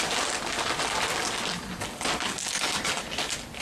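Crinkling and rustling of a cross-stitch project bag and its contents being handled and opened, in irregular bursts during the first second and again around two to three seconds in.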